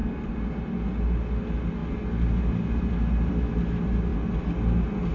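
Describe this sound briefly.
Riding a Riblet fixed-grip double chairlift: a steady low mechanical rumble from the moving chair and haul rope.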